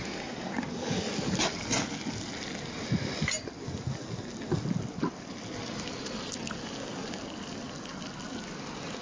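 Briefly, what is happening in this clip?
Beef steaks sizzling in a frying pan over a campfire.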